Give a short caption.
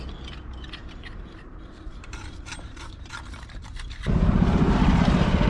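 Hand tools scraping and rubbing over fresh lime-mortar joints in a stone wall, in many short, scratchy strokes.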